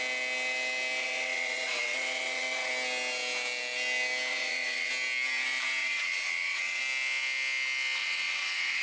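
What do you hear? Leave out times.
A foundry moulding machine runs with a steady hum and hiss.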